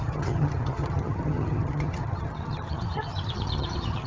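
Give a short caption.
Footsteps of a person and a small dog walking on stone paving slabs.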